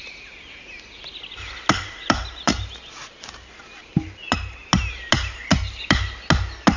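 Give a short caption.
A curved pruning saw cutting through a wooden pole in two long runs of quick strokes, with a thud just after the first.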